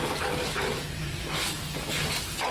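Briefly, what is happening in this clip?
Wooden spoon stirring and scraping thick, thickening moong dal halwa in a nonstick pan: wet squelching of the paste, with irregular knocks of the spoon against the pan.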